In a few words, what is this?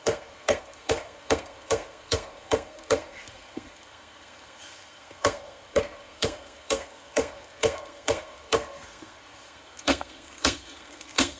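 hammer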